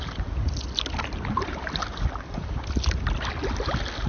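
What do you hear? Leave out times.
Wind rumbling on the microphone over faint water lapping against a kayak hull.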